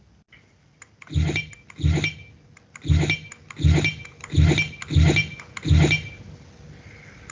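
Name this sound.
keyboard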